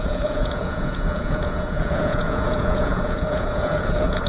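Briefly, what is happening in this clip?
Steady wind and road noise while riding a motorcycle along a wet road, with a constant hum and scattered light ticks.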